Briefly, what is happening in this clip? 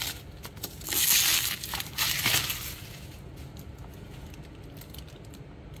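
Plastic bubble-wrap packaging crinkling and rustling in irregular bursts as it is handled and unwrapped.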